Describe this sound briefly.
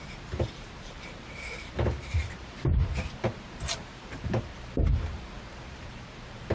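A steel lump hammer with a wooden handle knocked and set down on a wooden workbench: irregular knocks and a few heavy thumps.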